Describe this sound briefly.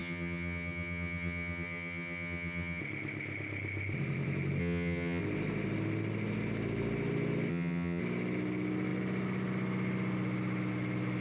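Toyota 1C 1.8-litre four-cylinder diesel engine running out of the vehicle. It idles with a steady high whine, is revved up in steps and held there.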